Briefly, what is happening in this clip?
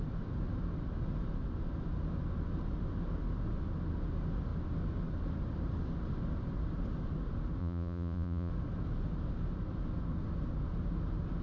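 Dacia Jogger's 1.0-litre three-cylinder turbo petrol engine (TCe 110) and tyres while driving: steady, unchanging engine and road noise, with no revving.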